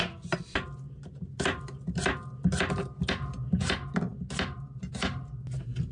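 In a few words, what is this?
knife chopping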